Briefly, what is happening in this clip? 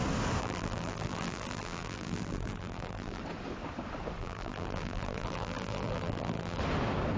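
Shore break: waves breaking and washing up a sand beach, the rush of surf swelling and easing several times as each wave comes in.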